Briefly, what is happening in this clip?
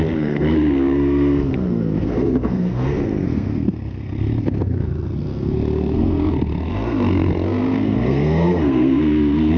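Motocross bike engine heard up close from on the bike, revving hard and repeatedly rising and falling in pitch as the throttle is opened and shut around the track, with brief drops in revs a few times.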